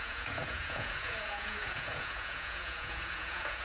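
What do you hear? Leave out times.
Squash, string beans and crab sizzling in a metal wok over a gas burner, while a metal spatula stirs them and clicks and scrapes against the pan.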